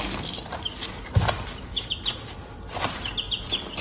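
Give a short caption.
Young chickens peeping and clucking softly on and off, with three bouts of wing flapping and scuffling.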